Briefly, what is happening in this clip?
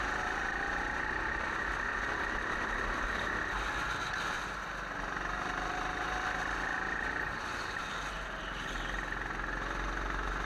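Go-kart engine heard from the driver's seat, running hard under throttle and dropping off briefly several times as the driver lifts for corners.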